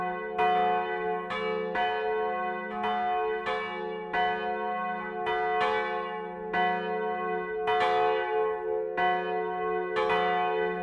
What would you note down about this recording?
The Isières two bells ringed manually in the bell tower.